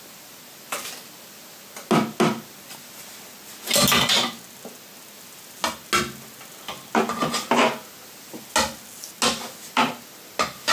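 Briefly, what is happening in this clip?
A bird moving about inside a ceiling exhaust vent, scratching and tapping against the housing in irregular runs of rapid clicks with short pauses between.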